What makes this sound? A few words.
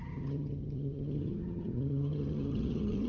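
car engine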